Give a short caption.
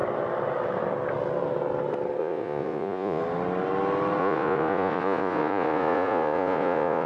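Paramotor (powered paraglider) motor and propeller running steadily overhead.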